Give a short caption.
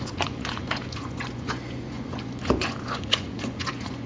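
Wooden spoon stirring a thick, creamy fish dip in a glass bowl: irregular wet squishes and small clicks, over a steady low hum.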